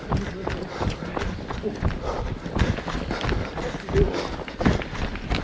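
Running footsteps of several runners on a tarmac path, a steady beat of about three footfalls a second.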